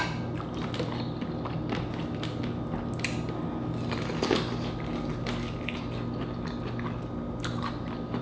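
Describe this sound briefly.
Close-up eating sounds: chewing and biting, broken by scattered sharp clicks and crackles as seafood-boil shellfish and corn are picked apart and eaten.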